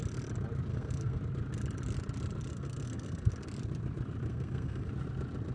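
Boat engine running steadily at low speed, with a single short knock about three and a half seconds in.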